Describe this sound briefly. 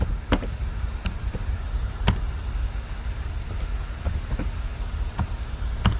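Typing on a computer keyboard: scattered key clicks with a few louder strokes, over a low steady hum.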